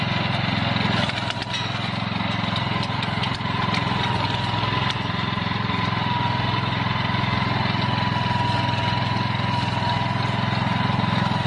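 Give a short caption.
Walk-behind flail mower running steadily while its flail shaft chops grass. The engine's hum carries a steady high whine on top.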